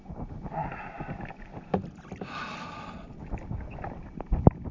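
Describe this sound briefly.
Water splashing and sloshing beside a kayak.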